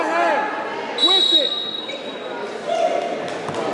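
Shouting voices echoing in a large gym during a wrestling match, with scattered thuds. A brief high steady tone sounds about a second in.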